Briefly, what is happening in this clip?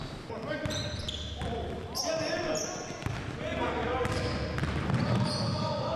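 Indoor basketball game: a basketball bouncing on the gym floor, with players' voices calling out on the court.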